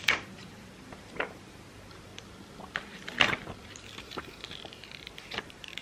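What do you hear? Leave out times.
Clear plastic protective film being peeled off a new iPhone SE and the phone handled.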